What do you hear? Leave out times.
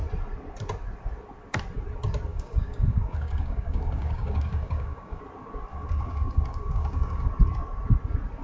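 Typing on a computer keyboard: irregular keystroke clicks with short pauses between bursts.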